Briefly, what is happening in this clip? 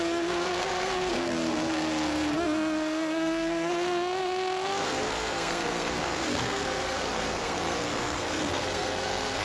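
Rover Vitesse sports sedan race car's engine at full racing effort, heard from inside the cockpit: the pitch climbs and falls again and again as the driver works up and down the gears through a fast lap, over steady wind and road noise.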